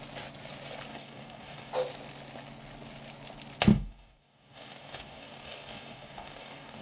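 Hands unpacking a coaxial car speaker from its box: light rustling and handling, a small knock, and one sharp knock about halfway through, over a steady low hum.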